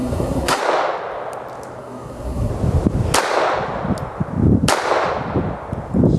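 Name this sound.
pistol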